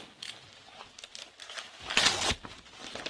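A mailed package being opened by hand: its wrapping crinkles and crackles irregularly, with one loud tear about two seconds in.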